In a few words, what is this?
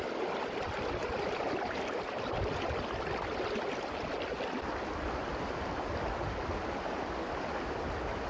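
river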